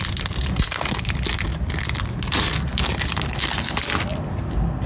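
Foil trading-card booster-pack wrapper crinkling and crushing in the hands, with one sharp knock about a second in; the crinkling dies down shortly before the end.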